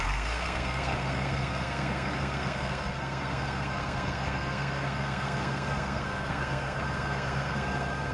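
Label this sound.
diesel engine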